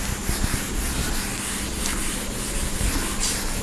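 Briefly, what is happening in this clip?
Handwriting: faint, irregular scratching strokes of a pen on a writing surface, over a faint steady low hum.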